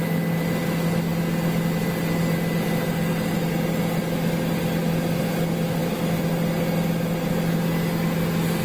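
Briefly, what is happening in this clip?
Helicopter in flight: a steady, loud drone of rotor and engine, with a thin high whine held constant above it.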